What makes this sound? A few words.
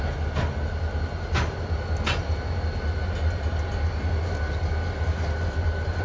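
train horn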